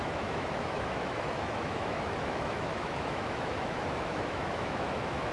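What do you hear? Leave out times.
Shallow river rushing over rocks in a small rapid: a steady, even rush of white water.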